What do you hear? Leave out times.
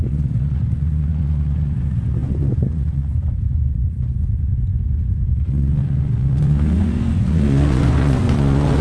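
Side-by-side UTV engine running throughout and revving up and back down in three surges as it strains on a tow strap to pull a stuck side-by-side out of snow and broken pond ice; the stuck machine does not come free.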